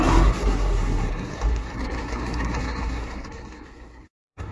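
An engine running loud and revving, then settling and fading away. After a brief silence near the end, a quieter steady low rumble begins.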